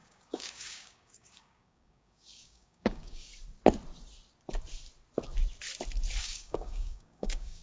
Sound effects > Human sounds and actions
slow walking on heels in the forest (stereo)
Walking at moderate speed in the forest Location: Poland Time: November 2025 Recorder: Zoom H6 - XYH-6 Mic Capsule
walk, heels, leaves, rustle, forest, stereo, field-recording